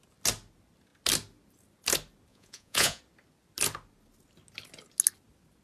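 Clear jelly-like slime pressed and stretched by fingers, giving about five sharp wet pops roughly a second apart, then a few quicker, smaller clicks near the end.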